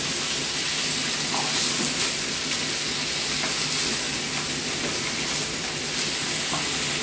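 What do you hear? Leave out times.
Pork belly and kimchi frying on a hot Korean barbecue grill: a steady sizzle.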